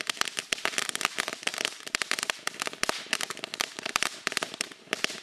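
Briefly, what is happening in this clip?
Pyro Planet Apple Pie Moonshine ground fountain firework crackling: a dense, rapid rattle of crackling stars.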